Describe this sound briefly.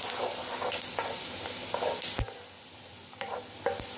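Chopped garlic and cumin seeds sizzling in hot ghee for a dal tadka, with a wooden spatula stirring and scraping through them.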